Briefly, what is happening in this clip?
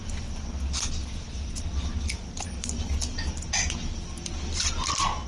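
Clear cellophane lollipop wrapper crinkling as fingers work it off the stick.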